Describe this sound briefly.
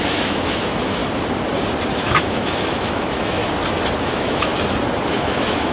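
Steady wind through the woods' foliage, an even rushing hiss. Three short sharp clicks or snaps cut through it.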